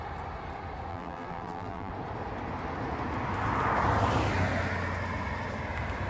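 Road traffic: a car passes, its tyre and engine noise swelling to a peak about three and a half seconds in, then fading, with another car starting to build near the end.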